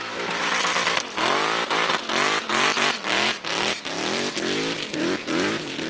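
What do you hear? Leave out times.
Lexus RC drift car spinning donuts, its engine revving hard and its rear tyres screeching as it makes thick smoke.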